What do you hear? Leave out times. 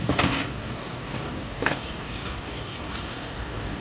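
Small birds chirping faintly over a steady outdoor background.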